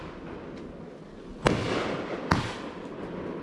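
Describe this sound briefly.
Consumer aerial firework cake firing in sequence.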